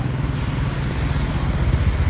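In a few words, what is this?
vehicle engine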